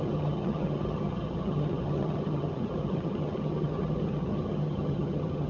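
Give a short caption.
Plastic electric kettle at a rolling boil, the water bubbling in a steady low churn.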